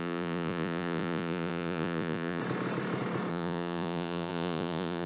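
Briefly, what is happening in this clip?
Big-bore 500cc single-cylinder two-stroke engine of a Gas Gas MC500 dirt bike (BRC Racing conversion), idling steadily through its handmade HYGGE cone pipe.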